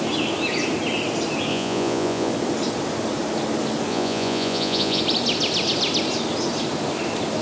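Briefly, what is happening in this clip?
Songbirds singing.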